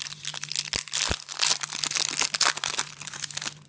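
Foil trading-card packet being torn open and crinkled by hand: a dense crackling rustle with a couple of sharper snaps about a second in, easing off near the end.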